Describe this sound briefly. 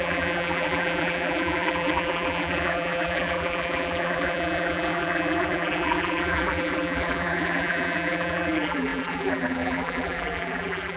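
Massey Ferguson 385 tractor diesel engine running steadily under load, hauling a heavily loaded sugarcane trolley.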